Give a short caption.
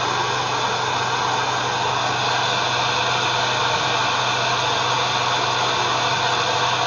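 Hot air rework gun's fan blowing steadily, a hiss of air with a low hum underneath, while its heater is on and warming up.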